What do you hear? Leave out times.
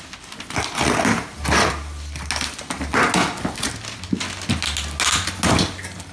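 Gift wrapping paper rustling, tearing and crumpling as a present is unwrapped.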